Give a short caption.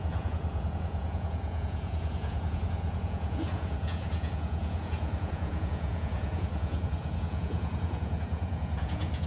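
Freight train of covered hoppers and tank cars rolling past: a steady low rumble of steel wheels on rail, with a few short clicks over the rail joints.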